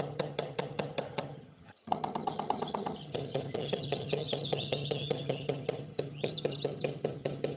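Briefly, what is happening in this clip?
Birds chirping and twittering throughout.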